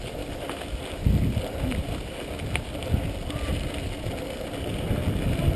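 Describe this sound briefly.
Mountain bike rolling over a gravel dirt road: a steady low rumble of tyres on loose ground with irregular small knocks and rattles from the bike, and wind on the microphone.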